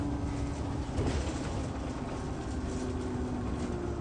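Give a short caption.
Caterpillar C13 ACERT inline-six diesel of a NABI 40-foot transit bus running under way, heard from the rear of the cabin.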